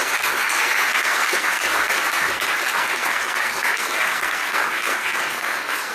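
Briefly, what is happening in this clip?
Audience applauding.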